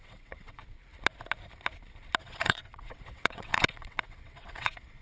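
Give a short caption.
Mountain bike riding fast along a dirt forest singletrack: a steady rushing of the tyres on the trail, with frequent sharp clacks and rattles as the bike jolts over bumps.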